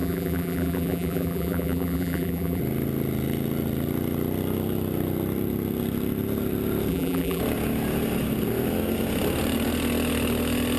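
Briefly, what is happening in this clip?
Quad bike (ATV) engine running under way on a rough dirt track, its pitch rising and falling with the throttle.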